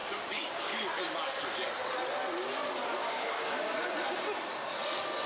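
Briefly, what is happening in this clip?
Chatter of several people's voices.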